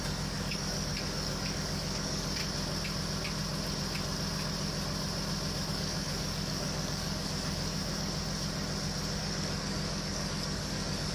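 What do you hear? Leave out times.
Small boat's engine running steadily, heard from on board as an even, low drone.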